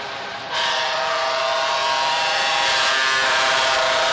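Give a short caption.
Truck air horns blaring in long, held blasts as the trucks pass, with the pitches changing as different horns take over.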